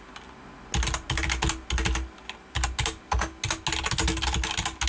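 Typing on a computer keyboard, in quick runs of keystrokes with short pauses between them, starting about a second in.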